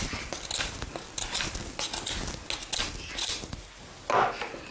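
Knife blade shaving and cutting along a length of bucky briar, in short sharp strokes about every two-thirds of a second, with one louder knock about four seconds in.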